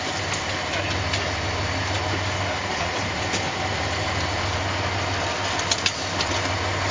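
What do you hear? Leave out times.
Fishing boat's engine running steadily, a constant low hum under a wash of noise, with a few light clicks.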